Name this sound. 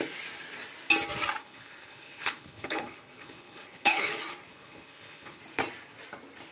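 stirring pot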